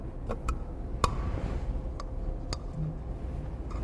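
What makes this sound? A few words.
hex key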